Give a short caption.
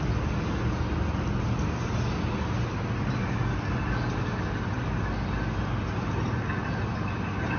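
Steady low background rumble with a faint hum, without distinct events.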